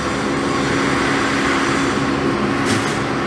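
Steady background noise with a faint mechanical hum.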